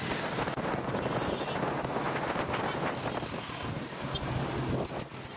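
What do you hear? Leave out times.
Motorcycle riding in city traffic: a steady rush of engine, road and wind noise on the microphone.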